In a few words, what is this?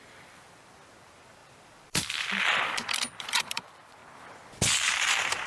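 rifle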